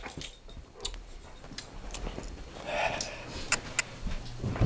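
Irregular light knocks and clicks from a handheld camera being carried while walking: handling noise and footsteps, with a short rustle about three seconds in.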